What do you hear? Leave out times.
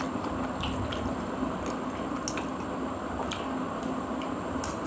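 A person chewing a mouthful of instant noodles.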